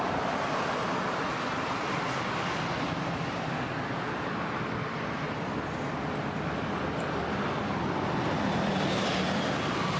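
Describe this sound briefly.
Steady road traffic.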